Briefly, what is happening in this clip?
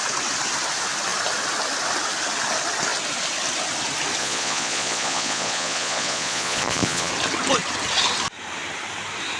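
Shallow mountain stream running over rocks in a small cascade: a steady rushing hiss, with a few faint knocks.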